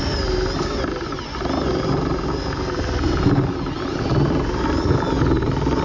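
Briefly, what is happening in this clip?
Cordless drill run in a couple of short blips.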